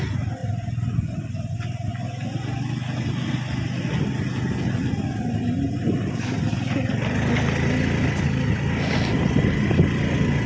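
A motor vehicle's engine running steadily as it drives along a rough road, heard from on board, slowly growing louder toward the end.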